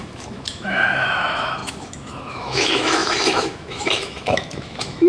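People eating ramen noodles: chewing with small clicks, then near the end a loud held vocal hum whose pitch drops sharply.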